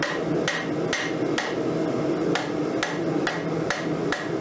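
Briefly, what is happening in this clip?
Hand hammer striking a glowing 1080 high-carbon steel railroad spike on an anvil.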